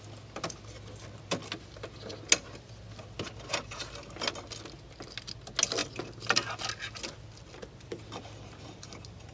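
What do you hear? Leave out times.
Hands working parts inside a pool heater cabinet: scattered small clicks, taps and rustles from handling a plastic sensor fitting and its wiring, with a few sharper clicks. A faint low hum runs underneath.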